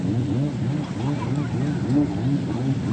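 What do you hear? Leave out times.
Many people talking and calling out at once, with a jet ski engine running out on the water and small waves washing onto the shore.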